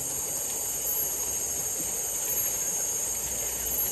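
Steady high-pitched insect buzz over a faint even hiss of outdoor ambience.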